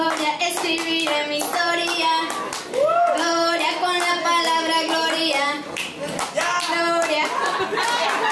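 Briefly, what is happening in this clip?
A woman singing unaccompanied into a microphone, with people clapping along steadily in time.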